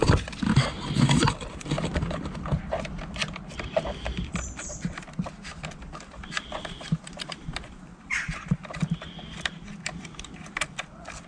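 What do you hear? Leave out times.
Clicks and knocks of a plastic computer connector being unplugged and handled.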